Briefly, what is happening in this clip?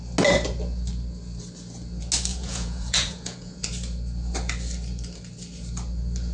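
A drinking glass, bottles and a can being handled on a countertop: scattered sharp clinks and knocks.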